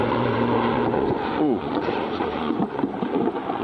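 Car engine on an ice test track with a steady hum that stops about a second in, followed by a scatter of short sliding, rising-and-falling sounds as the car, on winter tires at 50 km/h, swerves and loses grip.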